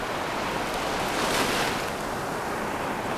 Orzechowo, at the beach - waves over rocks
medium size waves washing over medium size rocks
Poland, 15 August 2015